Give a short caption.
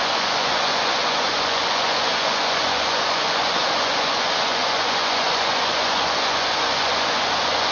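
River water pouring over a weir: a steady, loud rush of white water that does not change.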